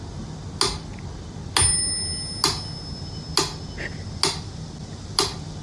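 Mechanical pyramid metronome ticking steadily, a little under once a second, with its bell ringing on the accented beat once, about one and a half seconds in.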